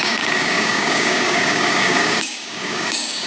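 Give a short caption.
Hand-hammer blows driving a hot punch through a red-hot hammer-head blank of forklift-tine steel on an anvil, punching the eye hole. The blows are sharp metallic strikes with a brief ring, irregularly spaced.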